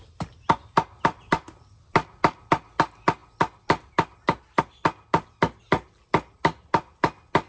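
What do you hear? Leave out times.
Cleaver mincing raw pork on a thick wooden chopping block.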